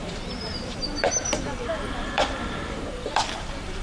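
Coconuts being cracked open against a stone: three sharp cracks about a second apart.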